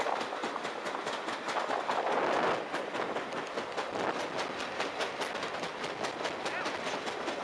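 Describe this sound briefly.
Railway carriage running at speed, its wheels on the track giving a rapid, even beat of knocks from a flat spot worn on one wheel.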